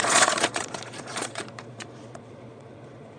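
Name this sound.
foil wrapper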